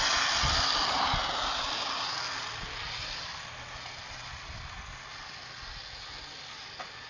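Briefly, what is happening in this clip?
Power Wheels toy-car motor and gearbox whirring as its wheel drives a chain-link gate along.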